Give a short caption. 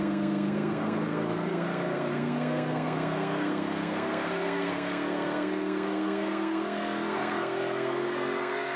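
Ford 7.3L Godzilla pushrod V8 crate engine making a wide-open-throttle pull under load on an engine dynamometer.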